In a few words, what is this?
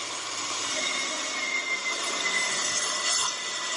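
circular saw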